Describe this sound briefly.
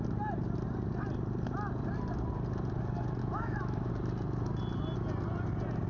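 Bullock-cart race run along a road: a steady hum of many motorcycle engines running close behind, with hooves clattering on asphalt and men's short shouts and calls throughout as the bulls are urged on.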